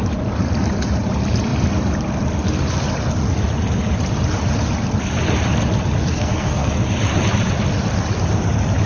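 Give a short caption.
Steady low rumble of a distant BNSF autorack freight train rolling by, mixed with a hiss of wind that swells and fades.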